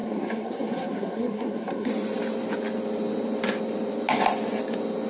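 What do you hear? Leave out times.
A steady low hum, with a few light clicks and knocks as avocado is scooped from its skin with a spoon into a plastic tub.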